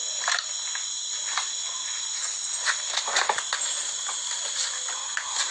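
Steady, high-pitched chorus of night insects, with scattered rustles and light knocks from the phone being handled.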